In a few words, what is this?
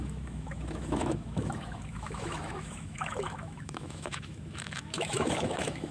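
boat motor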